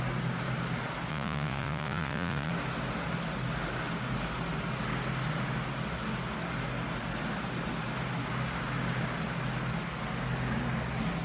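Steady low mechanical hum with an even hiss over it, with no separate knocks or splashes standing out.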